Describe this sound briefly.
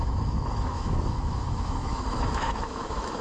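Wind rushing over the action camera's microphone and mountain-bike tyres rumbling over concrete and dry leaves on a descent, a steady rushing noise with scattered small clicks and knocks from the bike.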